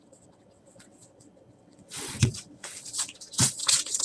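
Foil wrapper of a Panini Select basketball card pack being torn open and crinkled by hand, in a run of quick rustling bursts that start about halfway through and grow louder near the end. Before that there are only a few faint ticks of cards being handled.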